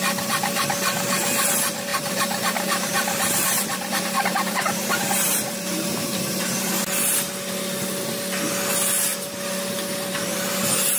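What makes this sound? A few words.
band saw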